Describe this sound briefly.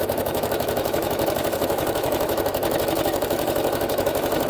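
Domestic sewing machine running steadily at speed for free-motion stitching, the needle going up and down in a fast, even rhythm.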